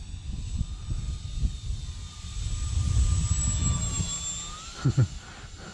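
Electric motor and propeller of a SIG Four Star 20EP RC plane whining as it flies past overhead, the whine bending in pitch as it passes, over wind buffeting the microphone. Two short thumps about five seconds in.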